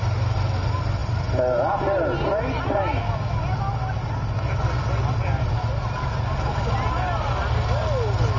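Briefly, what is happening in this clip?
Engines of several combine harvesters in a demolition derby running steadily together, with voices and shouts rising over them a few times.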